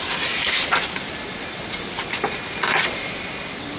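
Paper cards being handled and laid down on a cloth-covered table: a few brief soft rustles, about a second in and again about three seconds in.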